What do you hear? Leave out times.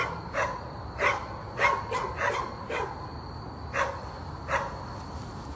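Dog barking repeatedly in quick, irregular runs of short barks, with a few brief pauses between runs.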